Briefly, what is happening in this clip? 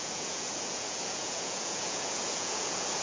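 Ocean surf breaking and washing up a sandy beach.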